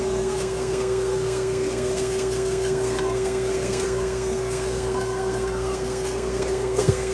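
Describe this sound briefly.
Steady machine hum at one fixed pitch over a low noise haze.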